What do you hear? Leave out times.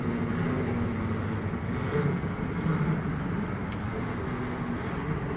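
Homemade amphibious go-kart boat's electric drive running as the wheeled hull rolls along a floating dock. It makes a steady, low running noise with a faint hum.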